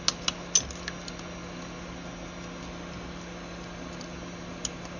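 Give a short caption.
Small clicks and taps of parts and tools handled on an opened iPhone during reassembly, scattered irregularly over a steady low hum.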